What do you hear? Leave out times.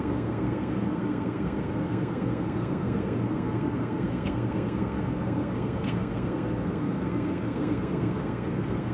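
Eating sounds: a metal spoon now and then clicking and scraping against an aluminium foil food tray, with chewing, over a steady low hum.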